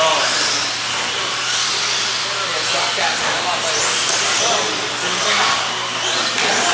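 Indistinct chatter of many overlapping voices in a large, reverberant hall, with no single clear speaker.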